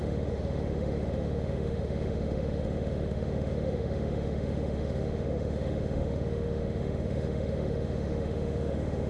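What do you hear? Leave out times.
Petrol-engine pressure washer (water blaster) running steadily, an even engine drone with a steady hum that does not change.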